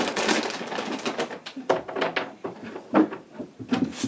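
Dogs whining and grumbling in short, low, cooing moans, the excited vocalising of dogs pestering for attention.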